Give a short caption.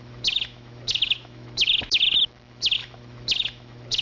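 Farmyard animal sounds.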